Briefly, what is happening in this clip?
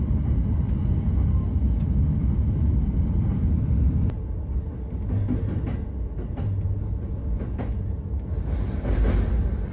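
Electric train running on the rails, heard inside the passenger carriage: a steady rumble with occasional knocks.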